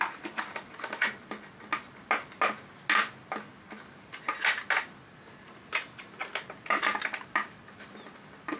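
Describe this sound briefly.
Irregular clinks, clicks and knocks of small hard objects being handled.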